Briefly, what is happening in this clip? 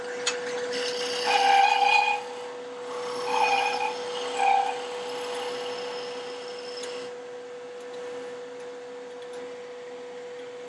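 Wood lathe running with a steady hum while a skew chisel takes light cuts on a thin spinning spindle.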